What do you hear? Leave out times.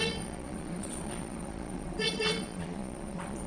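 A vehicle horn sounding short toots, mostly in quick pairs, several times over a steady low hum.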